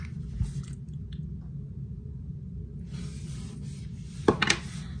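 Soft lip and mouth noises, small wet smacks and rubbing, with a pair of sharper smacks or clicks near the end, over a steady low hum.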